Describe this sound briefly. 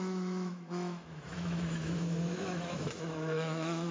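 Rally cars, among them Subaru Imprezas, driving through one after another at full throttle, engines revving high with pitch climbing and dropping at each gear change. Each car swells loud as it passes and fades before the next arrives.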